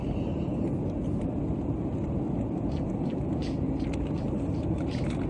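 Steady, loud airliner cabin noise in flight: an even rumble of engine and airflow noise, with a few faint clicks.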